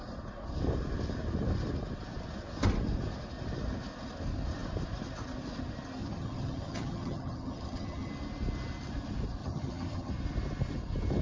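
A 3,500 lb Superwinch electric winch, run off a 12-volt battery, running steadily under load as it winds its cable through a snatch block to haul up a heavy steel shipping-container side door. There is one sharp clank about two and a half seconds in.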